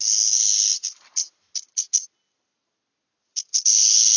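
Rattlesnake shaking its tail rattle as a defensive warning: a high buzz lasting most of a second, then several short buzzes, a pause of about a second, and a continuous buzz starting near the end.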